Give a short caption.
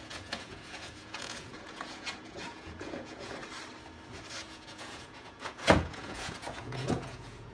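Rigid Styrodur foam sheets rubbing and scraping against foam and the baseboard as they are handled, fitted and pressed into place.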